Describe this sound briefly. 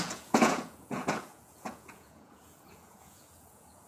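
Two hard bat strikes on a microwave oven's metal casing.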